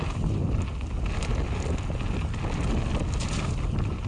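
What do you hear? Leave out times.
Wind buffeting the microphone over the rumble of mountain bike tyres rolling fast on a gravel trail, with irregular small clatters from the bike over the stones.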